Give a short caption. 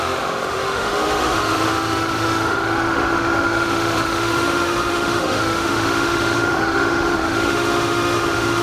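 Coleman CT200U-EX minibike's single-cylinder four-stroke engine on full throttle from a standstill.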